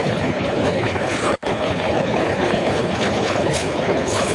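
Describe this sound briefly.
Train wheels running over the rails of a steel girder bridge, heard from inside the coach: a steady, loud rumble with a few faint clicks from the track.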